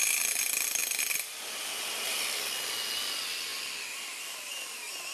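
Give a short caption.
Angle grinder with a grinding disc and a cordless drill running.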